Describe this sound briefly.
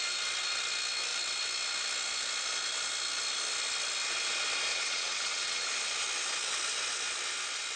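Track saw on its guide rail.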